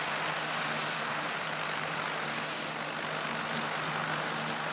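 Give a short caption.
Breguet Atlantic's twin Rolls-Royce Tyne turboprop engines running steadily while the aircraft holds on the runway.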